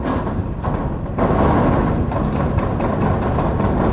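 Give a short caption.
Corrugated steel roofing panels clanging and rattling as they are slid and laid on the roof.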